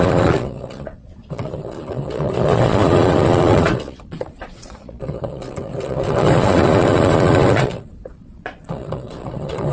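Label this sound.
sewing machine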